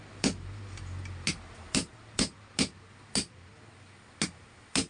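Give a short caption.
Metal pipe driven down over a ceiling fan motor shaft to seat a ball bearing onto the shaft and stator.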